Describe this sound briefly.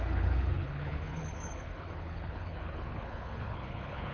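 A motor vehicle driving past on the road.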